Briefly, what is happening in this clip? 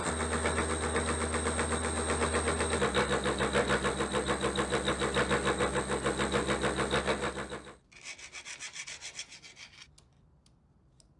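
Milling machine cutting a dovetail in a steel block with a dovetail cutter, the cut running with a fast, even rattle of the cutter's teeth.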